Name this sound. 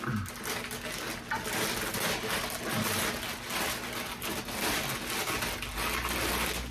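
plastic bag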